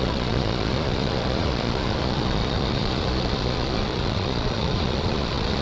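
Steady rushing noise on the flight deck of a Boeing 737 on final approach, from airflow around the aircraft and its engines, with the landing gear down and the flaps set for landing.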